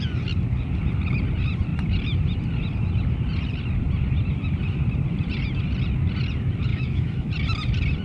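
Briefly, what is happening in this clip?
Many birds calling in the distance, a busy scatter of short chirping calls, over a steady low rumble.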